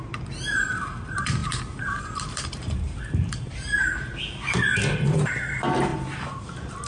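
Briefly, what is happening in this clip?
Small birds chirping over and over, short repeated calls with quick falling notes, along with sharp clicks, knocks and scrapes of a metal tool against a large conch shell.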